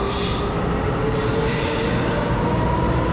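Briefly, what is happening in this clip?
Commuter train at a station platform.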